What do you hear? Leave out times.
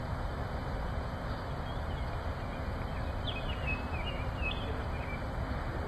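Outdoor ambience.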